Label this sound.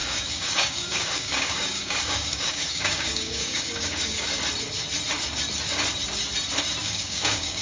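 coffee roaster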